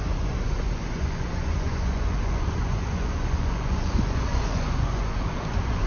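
Steady low road rumble of a car driving along, tyre and engine noise without breaks.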